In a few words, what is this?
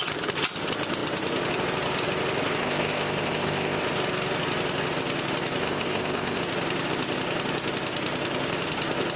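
lawnmower engine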